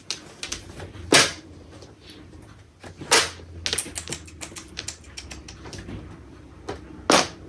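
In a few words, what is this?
mahjong tiles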